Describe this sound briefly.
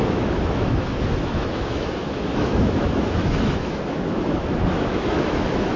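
Ocean surf breaking and washing over the jetty rocks close by, a steady rush that swells and eases, with wind buffeting the microphone.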